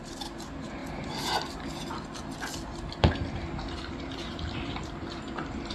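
A dog licking and chewing an ice pop: faint wet smacks and small clicks, with one sharper click about three seconds in.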